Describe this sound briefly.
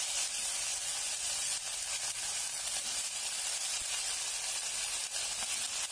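Chopped onions, green chillies and ginger-garlic paste sizzling in hot oil in a pan, with a steady hiss as they are stirred with a wooden spatula.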